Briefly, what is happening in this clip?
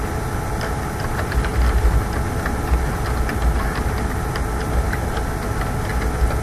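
Computer keyboard keys clicking in a quick uneven run as a login password is typed, over a steady room hum.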